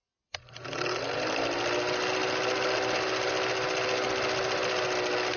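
Film projector running: a click, then the motor whines up to speed and the film mechanism clatters rapidly and steadily, with another sharp click shortly before the end.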